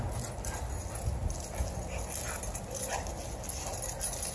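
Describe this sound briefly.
Two dogs playing rough on asphalt, with scattered clicks and scuffs of paws and claws over a steady low rumble.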